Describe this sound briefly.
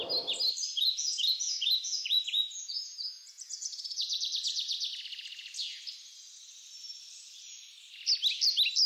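Birds singing.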